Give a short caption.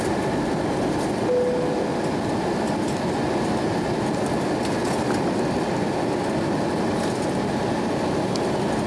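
Steady cabin noise of an Airbus A320-232 in flight, heard from a window seat over the wing: the drone of its IAE V2500 turbofans mixed with the rush of air past the fuselage, on descent.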